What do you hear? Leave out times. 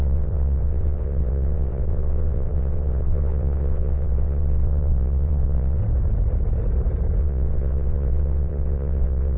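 Yamaha MT-07's 689 cc parallel-twin engine and exhaust running steadily at cruising speed, about 90 to 100 km/h in fifth gear.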